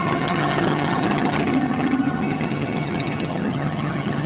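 Many motorcycle engines running together in a dense rumble as a column of motorcycles rides slowly past, with a few long held high tones over it in the first half.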